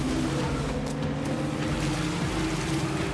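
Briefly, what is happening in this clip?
Speedboat's outboard motor running at speed, a steady engine drone over the rush of water and spray along the hull.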